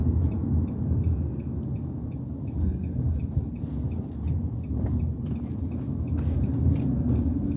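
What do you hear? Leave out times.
Steady low road and engine rumble heard inside a moving car's cabin.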